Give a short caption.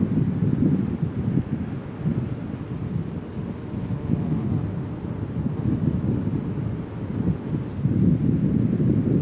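Wind buffeting a pocket camcorder's built-in microphone, a low, uneven, gusting rumble.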